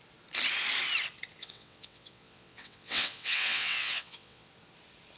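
Cordless drill-driver with a socket spinning bolts on a brush motor's mount plate, in two short runs of about a second each, its motor whine rising as it speeds up.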